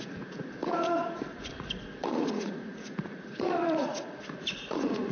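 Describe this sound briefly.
Long tennis rally in an indoor arena.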